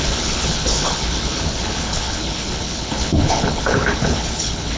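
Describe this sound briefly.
Yarn rustling and rasping against fingers as it is drawn tight to tie a knot.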